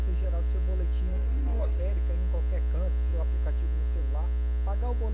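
Loud, steady low electrical mains hum on the recording, with faint wavy voice-like sounds underneath. Everything drops out for a split second just after the start.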